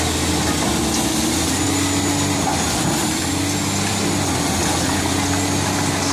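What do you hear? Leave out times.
Badger B600 tracked shredder at work on concrete with rebar: heavy diesel machinery running steadily under load, its engine note wavering as material is fed, with the clatter and grind of concrete being shredded.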